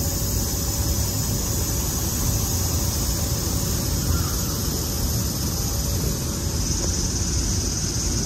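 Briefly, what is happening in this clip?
A steady, high insect chorus.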